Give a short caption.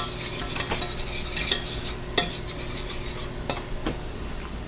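Wire whisk scraping and clinking against the bottom and sides of a stainless steel saucepan, stirring a butter-and-flour roux as it cooks.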